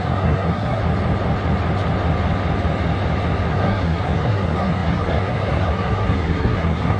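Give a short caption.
Diesel freight train running: an EMD GP38-3 locomotive's engine with a steady low throb and a faint steady tone above it.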